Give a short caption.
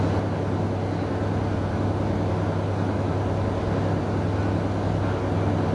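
Steady background noise: a low, even hum with a hiss over it, unchanging throughout.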